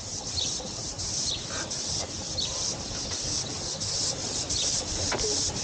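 Two 12¼-inch gauge steam locomotives working a train together, their exhaust chuffing in an even beat of about three a second over a low rumble. Birds chirp faintly now and then.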